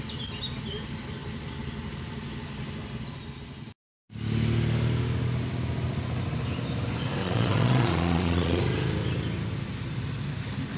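Several touring motorcycles' engines running at idle, with a few bird chirps at first; after a brief dropout the engines are louder as the bikes pull away, swelling to a peak about seven and a half seconds in.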